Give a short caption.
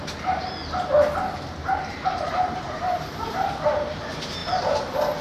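Young puppies whimpering and yipping in short, quick squeaks, over and over.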